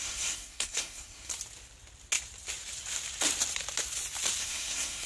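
Dry sugarcane leaves and stalks crackling and rustling as cane is cut and handled in a harvested field, with several sharp cracks. The loudest crack comes about two seconds in, and a quick cluster follows a second later.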